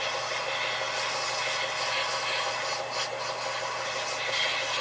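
Benchtop belt sander running with a steady motor hum under an even sanding hiss, as the end of a small maple pipe is pressed against the belt near the end roller to round it off.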